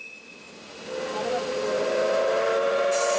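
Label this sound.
train whistle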